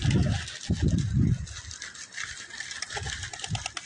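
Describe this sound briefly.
Domestic pigeons cooing: a run of low coos.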